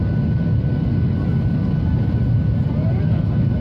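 Cabin noise of a jet airliner on final approach, heard from a seat over the wing: a steady low rumble of the engines and rushing air, with faint steady whining tones above it.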